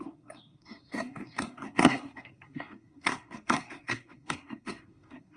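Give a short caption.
Scissors cutting through a paperboard juice carton: a run of short, irregular crisp snips with a few brief pauses.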